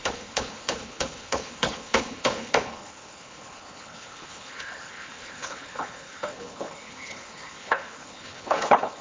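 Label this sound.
hammer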